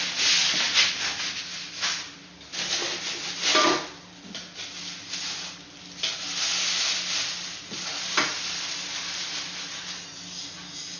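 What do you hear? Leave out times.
Packaging being handled while aluminium pots and lids are unwrapped: crinkling plastic wrap and rustling cardboard, broken by light knocks and a couple of brief metallic clinks.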